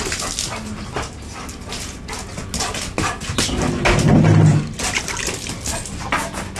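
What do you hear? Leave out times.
Black Labrador whimpering, among scattered clicks and scuffs.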